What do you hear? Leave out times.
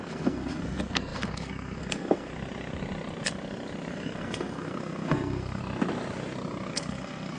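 A small boat's motor running steadily, with a few sharp clicks and knocks over it.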